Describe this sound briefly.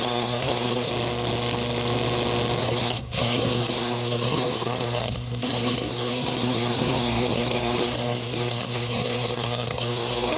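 High-voltage electric arc burning into a pumpkin's skin from an electrode on an insulated rod: a steady loud electrical buzz and crackle. It breaks off for an instant a few times as the arc is interrupted.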